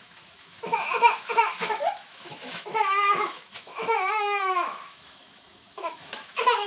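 A young child babbling and whining in about five short vocal outbursts, each rising and falling in pitch, with short gaps between them.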